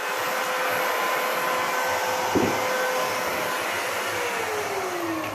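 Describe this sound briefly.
High-speed electric power tool motor running steadily with a high whine.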